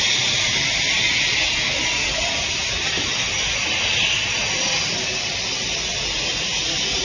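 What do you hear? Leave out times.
A steady hiss that holds even throughout, with no distinct sounds standing out.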